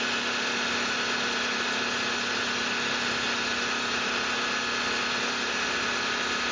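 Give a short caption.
Milling machine spindle running with a chamfer mill cutting a bevel along the edges of a metal part. It makes a steady machine sound with several high held tones, at an even level throughout.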